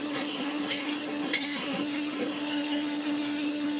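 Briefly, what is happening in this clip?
Electric band-saw meat cutter running with a steady motor hum, with scattered sharp clicks as pieces of meat are fed through the blade.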